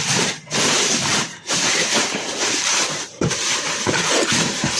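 Dry desert-cooler pad fibre rustling against cardboard as hands push and pack it into a box, in uneven stretches with brief pauses.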